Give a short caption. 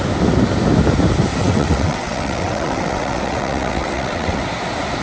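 Ocean surf washing on a sandy beach, with wind buffeting the microphone in uneven gusts.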